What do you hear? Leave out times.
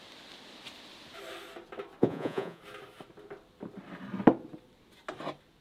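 Shredded cabbage and grated carrot tipped from an enamel bowl into a large metal basin: the vegetables slide and rustle onto the metal, and the bowl clanks against the rim.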